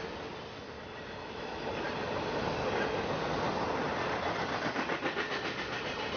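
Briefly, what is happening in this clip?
Freight cars of a long mixed train rolling past close by, wheels clicking over the rail joints with a steady rumble.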